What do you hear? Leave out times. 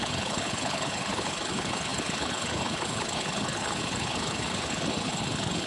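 Club Car golf cart's petrol engine running steadily under the load of towing a rider on a mattress, with a dense, fast rattle throughout.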